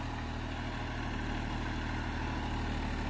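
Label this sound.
tractor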